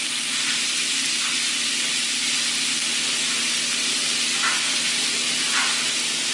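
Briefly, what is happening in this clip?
Pieces of hagfish sizzling on a hot cast-iron platter.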